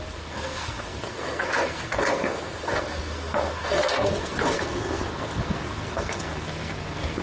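Metal stepladder with a rusty steel frame being opened and set in place: a series of knocks and clanks as its legs and frame are handled, most of them between about 1.3 and 5 seconds in.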